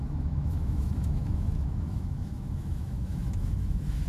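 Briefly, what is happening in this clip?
Low, steady in-cabin road and drivetrain rumble of a SsangYong Torres SUV rolling downhill at about 30 km/h with hill descent control holding its speed.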